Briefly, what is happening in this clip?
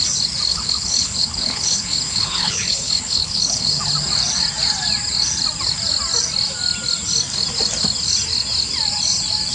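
Insects trilling steadily and high, with a regular pulsing beat.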